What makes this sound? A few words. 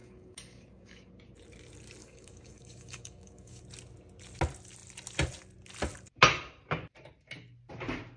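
frying pan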